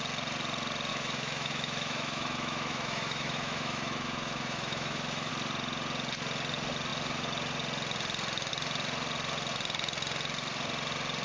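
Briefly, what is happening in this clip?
Engine-driven paddle mortar mixer on a trailer running steadily while mixing concrete curbing material.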